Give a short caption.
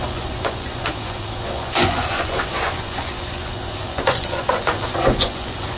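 Irregular sharp knocks, taps and clatter from a rod and a foam can's straw being worked inside a plastic float tube.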